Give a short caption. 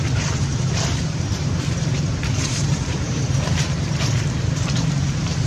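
Steady low outdoor rumble.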